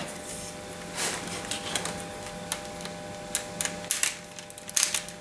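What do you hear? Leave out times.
Plastic clicks and rattles of a Lego brick model gun being handled, in scattered clusters.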